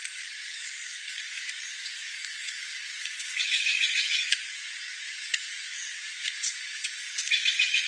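Jays giving two harsh, rapid rattling calls of about a second each, with scattered light ticks of birds pecking at seed on gravel.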